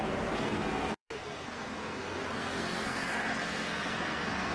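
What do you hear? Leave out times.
Rubber-tyred Translohr tram running along a city street amid steady traffic noise.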